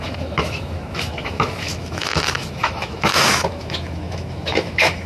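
Irregular knocks and scrapes from one-on-one basketball on an outdoor asphalt court: the ball bouncing and shoes scuffing, one longer scrape about three seconds in, over a low steady hum.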